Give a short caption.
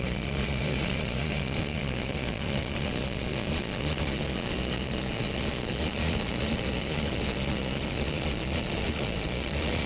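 A Ducati superbike's L-twin engine running at speed under steady throttle, over a constant rush of wind and road noise.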